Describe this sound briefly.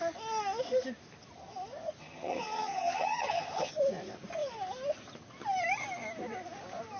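A young child crying and whimpering on and off, in short, high, wavering cries.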